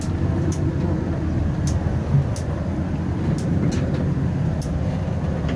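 Steady low rumble inside a boat's cabin in stormy seas, with a few sharp high ticks at irregular intervals.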